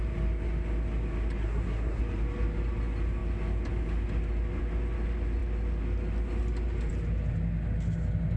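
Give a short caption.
Forage harvester running under load as it chops corn with the kernel processor engaged, heard from inside the cab: a steady, loud machine drone with a deep rumble and several constant tones.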